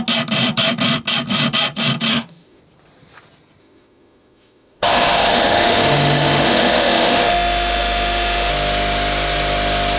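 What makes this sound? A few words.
power tool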